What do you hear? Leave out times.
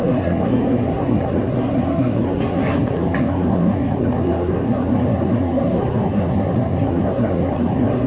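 A steady, unchanging low motor hum with a fine rhythmic flutter, like a small electric fan or appliance running, with a few faint clicks.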